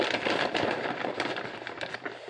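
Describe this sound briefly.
Plastic bag of shredded cheese crinkling and crackling as it is handled and the cheese is shaken out into a blender jar.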